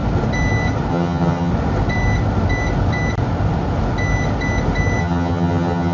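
Multimeter continuity beeper giving short beeps of one steady pitch, mostly in runs of three, as the needle probes touch each of the battery connector's three ground pins: each beep confirms that pin connects to ground. A low steady hum sits under the beeps.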